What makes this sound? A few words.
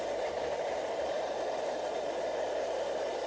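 camp stove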